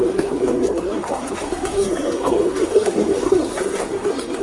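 Many caged domestic pigeons cooing at once: a dense, steady chorus of overlapping coos.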